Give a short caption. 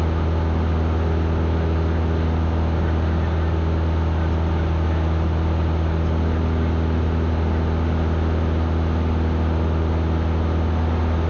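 Single-engine Cessna's piston engine and propeller running steadily in flight, heard inside the cockpit: a loud, even low hum with evenly spaced overtones over a rush of airflow noise.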